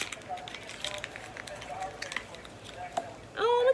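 Light handling noise of a tiny fragrance sample package being opened by hand: scattered soft clicks, taps and rustles as the small bottle is taken out.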